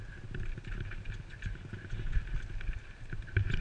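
Downhill mountain bike clattering over rock slabs and loose slate: tyres rumbling and the bike rattling, with a couple of heavier thumps in the second half.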